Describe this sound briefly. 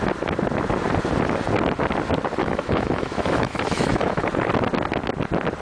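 Wind buffeting the microphone over the steady road and engine noise of a moving car, heard from inside the cabin.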